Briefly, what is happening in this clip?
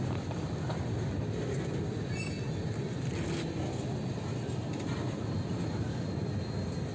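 Freight train of tank cars rolling past close by.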